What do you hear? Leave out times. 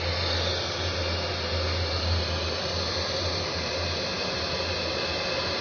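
Steady FM radio static hiss from a Sihuadon R-108 receiver tuned to 71.55 MHz, where no station broadcasts. A single button click comes late on.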